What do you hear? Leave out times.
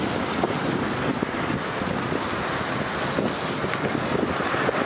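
Wind buffeting the microphone of a camera on a moving bicycle: a steady rushing noise, mixed with road and tyre noise from riding.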